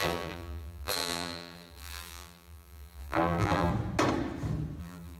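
Hand-handling knocks on a jointer planer: a wooden board knocked against the table and fence, and the metal fence shifted by hand, giving a handful of separate clunks. A sharp one just over half a second in has a brief metallic ring, and a heavier thump with a short low rumble comes about three seconds in.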